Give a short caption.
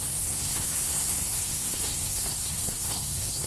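Hot oil sizzling steadily in an aluminium kadai as shallots and garlic start to fry, with a few faint knocks of a ladle.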